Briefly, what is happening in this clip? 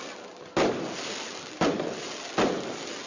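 Aerial firework shells bursting overhead.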